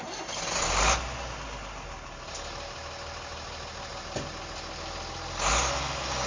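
An engine running with a steady low rumble, swelling louder about a second in and again near the end, with a few light clicks.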